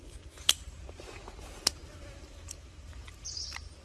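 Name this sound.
ambience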